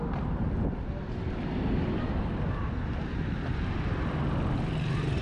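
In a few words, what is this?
street traffic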